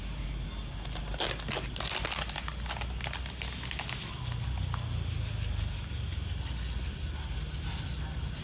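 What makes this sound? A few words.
plastic packet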